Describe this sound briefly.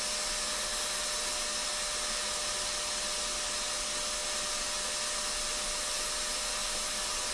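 Vacuum cleaner motor running with a steady whine and rush of air, its hose nozzle held to the centre of a loudspeaker cone to suck dirt out of the voice-coil gap that was making the cone scrape.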